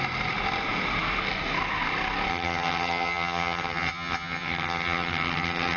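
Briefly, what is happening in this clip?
Outlaw racing lawnmower's engine heard onboard, revving up in rising sweeps and dropping back again and again as it laps the oval.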